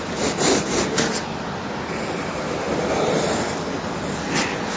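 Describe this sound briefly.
Pencil drawing on paper.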